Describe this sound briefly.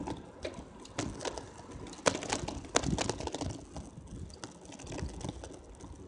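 Irregular clicking and rattling from a moving bicycle and its mounted camera jostling over the road surface, over a low rushing noise that swells and fades.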